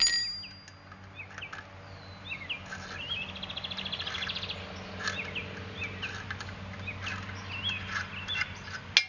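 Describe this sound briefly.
Hammer and chisel striking the cut remnant of steel exhaust pipe inside a cast-iron elbow to break it free of the threads.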